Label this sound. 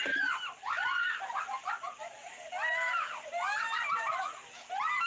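screaming people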